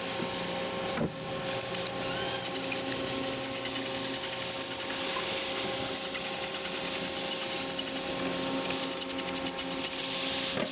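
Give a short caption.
Several hissing blasts from a compressed-air blow gun clearing chips off a horizontal mill's fixture base.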